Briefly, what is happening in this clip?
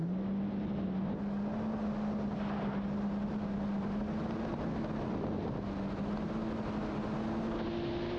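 Yamaha GP1800R SVHO jet ski's supercharged four-cylinder engine running steadily under way, over a loud rush of water and wind.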